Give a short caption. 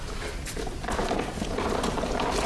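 Rustling and light knocks of people moving and handling things on a stage.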